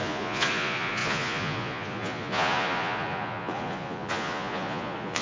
stereo recording using an H4 zoom recorder, made inside a hockey rink, during the warm-up period.
Vila Nova de Gaia, Porto, Portugal, 20 February 2022